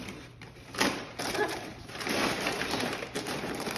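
Gift wrapping paper crinkling and tearing as a dog rips into a wrapped present, with a sharp rip about a second in and steady crackling tearing after it.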